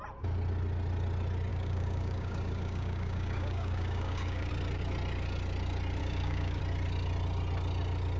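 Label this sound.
boat engine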